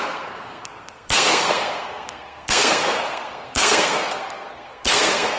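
Six single gunshots from a broomhandle Mauser C96 pistol, spaced about one to one and a half seconds apart. Each shot rings out with a long echo that fades over about a second.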